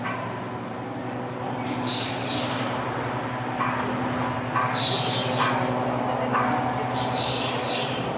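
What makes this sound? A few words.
songbird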